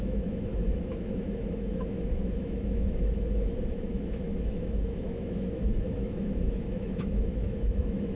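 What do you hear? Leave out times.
Jet airliner taxiing, heard from inside the passenger cabin: a steady low rumble with a faint constant hum underneath.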